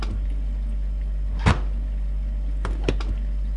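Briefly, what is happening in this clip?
Steady low refrigerator hum with about fifteen sharp clicks and knocks at irregular intervals.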